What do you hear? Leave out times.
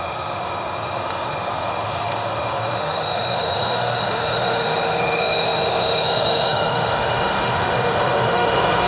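New Holland TV140 tractor on a four-track conversion, its diesel engine running steadily as it pulls a snow drag.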